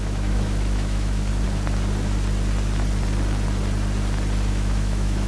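Steady hiss with a low mains hum: the background noise of an old 1970 film soundtrack.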